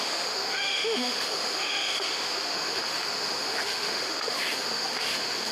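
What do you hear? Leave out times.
Steady high-pitched insect drone.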